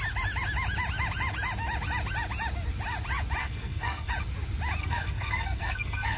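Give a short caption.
Bird-trapping lure speaker playing a recorded bird call.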